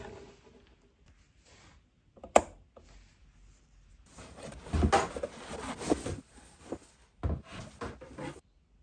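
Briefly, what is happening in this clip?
Assembly handling sounds as Snapmaker Artisan parts are fitted: a series of irregular clicks, knocks and taps.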